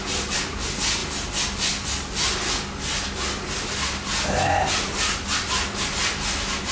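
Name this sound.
paintbrush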